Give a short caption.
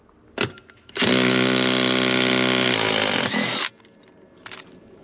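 DeWalt 12V cordless impact driver backing out a seat-mounting bolt in a vehicle's floor: a short burst.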